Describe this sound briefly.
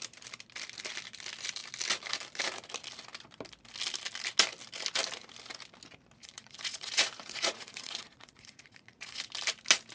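Trading card packs being torn open by hand: wrappers tearing and crinkling in irregular crackles, with cards handled and shuffled between.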